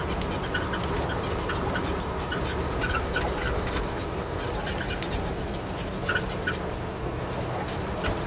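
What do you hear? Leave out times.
A vehicle's engine running steadily as it drives along a bumpy dirt track, heard from inside the cab, with frequent small rattles and squeaks from the cab.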